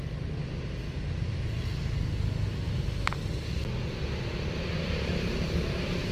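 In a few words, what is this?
ambient rumble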